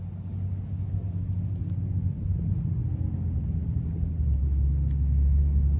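A motor vehicle's engine running in a parking lot, a steady low rumble that grows louder about four seconds in.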